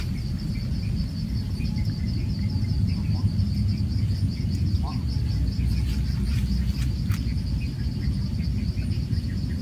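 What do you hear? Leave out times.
Insects trilling steadily in a high, rapid pulse over a low, even rumble.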